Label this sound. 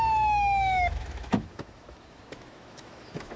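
siren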